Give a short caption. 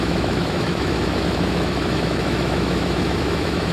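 B-17 bomber's 1820 nine-cylinder radial piston engines running at idle during ground start-up: a loud, steady propeller drone.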